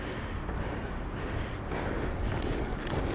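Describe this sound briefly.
Freestyle inline skate wheels rolling on rough asphalt.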